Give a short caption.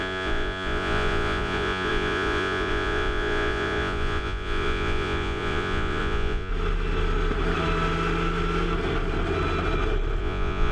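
Formula Mazda race car's rotary engine running hard at speed, heard from the cockpit, its note rising and falling with throttle and gear changes.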